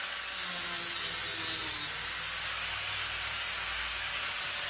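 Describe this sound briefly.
Electric angle grinder with a cutoff wheel cutting through rusty cowl sheet metal, its whine wavering under load.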